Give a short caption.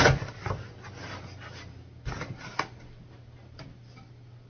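Packing foam rubbing and scraping as a microphone is worked out of its foam insert in a cardboard box.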